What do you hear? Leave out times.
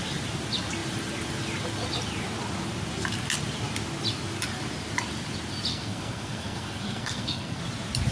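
Water sloshing and dripping in a metal basin as whole squid are washed and rubbed by hand, with scattered small splashes.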